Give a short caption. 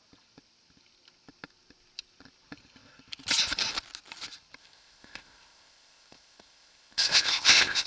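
Rough scraping and crackling noise in bursts.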